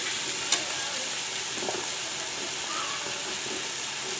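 Steady sizzling of tomato, onion and drumstick cooking in a pan on the stove, with a single sharp click about half a second in.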